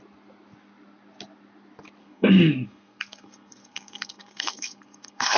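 Foil trading-card pack being handled and torn open. There is a brief loud sound with falling pitch about two seconds in. Crinkling and rustling of the wrapper follows, growing denser and louder near the end.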